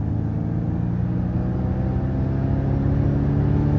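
Extended-range all-wheel-drive Ford Mustang Mach-E accelerating hard, heard inside the cabin: a hum from the electric drive that climbs slowly in pitch and gets a little louder, over steady road and tyre rumble.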